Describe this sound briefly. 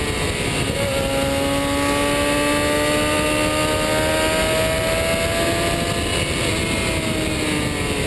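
Kawasaki Ninja ZX-6R 636's inline-four engine under way, its pitch climbing under throttle and dropping sharply at several gear changes, over steady wind rush.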